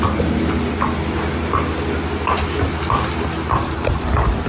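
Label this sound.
horse hooves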